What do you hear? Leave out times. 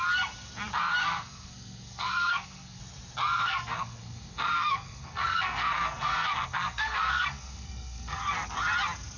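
Domestic geese honking.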